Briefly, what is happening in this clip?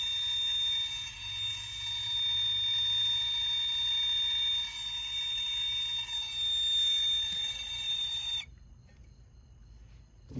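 Hand-held gas torch flame burning steadily with a hiss and a high, steady whistling tone, heating a copper refrigerant-line joint for silver soldering.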